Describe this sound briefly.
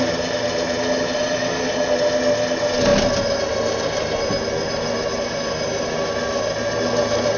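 Vehicle engine running steadily under load while towing a log.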